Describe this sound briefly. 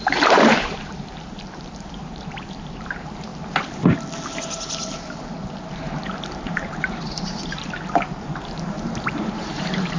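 Oars of an inflatable boat dipping in still lake water: two short splashy swishes with trickling drips, and a few sharp knocks spread through.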